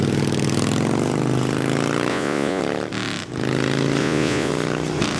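A motor vehicle's engine accelerating through the gears: its pitch climbs for about three seconds, breaks off at a gear change, then climbs again. Beneath it, loaded freight hopper cars roll past over the crossing.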